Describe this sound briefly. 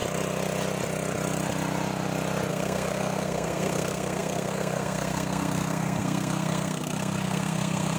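Alap 7.5 hp power weeder's engine running steadily while its rotary tines till the soil.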